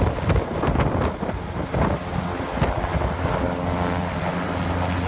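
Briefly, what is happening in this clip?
Large rescue helicopter lifting off and climbing away overhead: turbine whine over the rotor's deep steady hum and chop, loud throughout.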